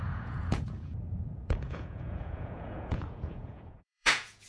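Tank gunfire over a steady low rumble: several sharp bangs, the last about three seconds in. The sound cuts out about four seconds in. A loud brushing hit follows, then quick, repeated scratchy rubbing.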